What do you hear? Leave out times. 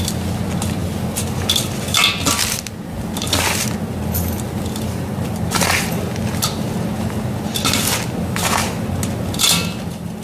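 Hands crumbling and sifting dry, gritty sand blocks in a glass bowl: irregular short crunches as the chunks break, and the hiss of fine sand pouring through the fingers.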